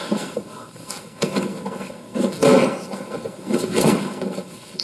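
Makeshift slide hammer: a sledgehammer jerked back on a rope tied round a car's CV axle shaft to knock the axle out of the transmission. It gives one sharp knock about two and a half seconds in and a duller one about a second and a half later, with smaller knocks and rustling between.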